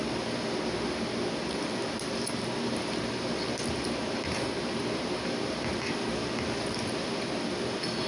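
Close-up eating sounds: chewing, with scattered light clicks and taps of a metal fork on a plate over a steady background hiss.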